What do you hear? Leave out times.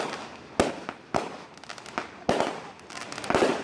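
Fireworks display.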